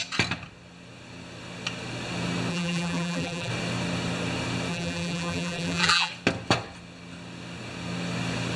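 Sharp metal clicks and knocks from handling the partly disassembled Homelite C51 chainsaw body on a workbench: a cluster at the start and another about six seconds in, over a steady low hum.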